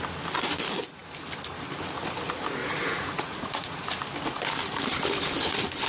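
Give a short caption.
Plastic shrink-wrap being torn and peeled off a Blu-ray steelbook case and crumpled in the hand: a run of crinkling and crackling.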